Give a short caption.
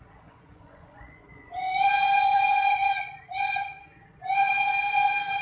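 Train horn sounding a string of loud blasts at one steady pitch.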